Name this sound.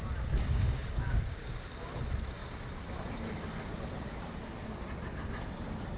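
wind noise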